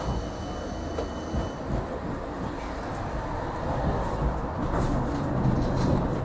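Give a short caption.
Tram running along its rails, heard from inside the passenger car.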